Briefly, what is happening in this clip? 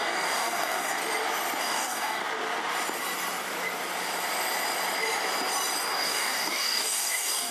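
JR Central KiHa 75 diesel railcar moving slowly through a shunting move, its engine and wheels running over the rails.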